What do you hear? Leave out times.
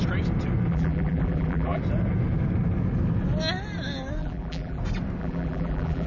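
Cabin noise of a Jeep on the move: a steady low rumble of engine and road noise.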